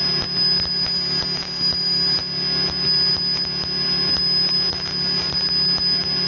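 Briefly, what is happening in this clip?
Piper Cherokee light plane's piston engine droning steadily in the cockpit during a descent, with a constant high-pitched whine above the hum and frequent faint clicks.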